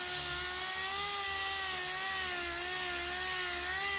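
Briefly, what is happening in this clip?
Air-powered random-orbital sander running with a steady high whine while sanding hard, paint-soaked wooden truck-bed boards.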